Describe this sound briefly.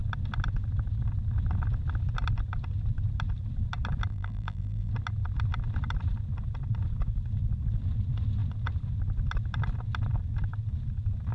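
A vehicle driving over a rough dirt forest road, heard from inside the cabin. There is a steady low rumble from the engine and tyres, with frequent short rattles and knocks as it jolts over the bumpy surface.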